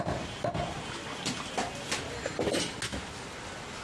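A butcher's cleaver chopping goat meat, about seven sharp, irregular strikes.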